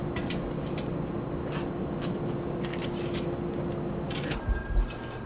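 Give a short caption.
A steady machine hum with a low tone, with scattered light clicks and knocks of metal hardware being handled.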